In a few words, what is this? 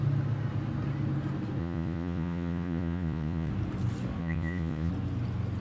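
trolling motor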